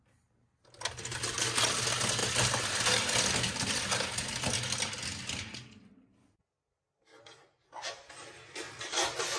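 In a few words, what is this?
toy cars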